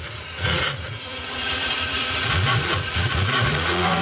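CNC router at work: the spindle runs with a steady high whine while the cutter routes into a wood-fibre board. Its axis drive motors whine in low pitches that glide up and down as the gantry speeds up, slows and changes direction, most clearly in the second half.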